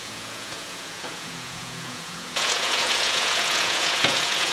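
Moose meat frying in hot oil with onions in a pan: a quiet sizzle that jumps suddenly to a loud, steady sizzle about two and a half seconds in, once the pan is filled with a layer of meat.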